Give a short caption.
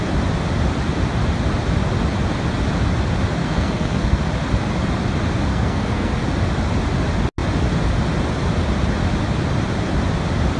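Large waterfall.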